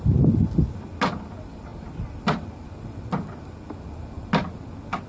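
About five sharp, irregularly spaced wooden knocks and clacks as scrap boards are pulled from a pile of old timber and knocked against one another, with a few dull thumps in the first second.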